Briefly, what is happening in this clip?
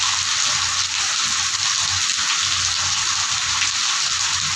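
Torrential monsoon rain pouring down onto brick paving and waterlogged ground: a dense, steady hiss that never lets up.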